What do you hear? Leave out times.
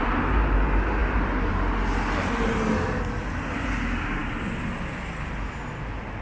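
Road traffic passing close by.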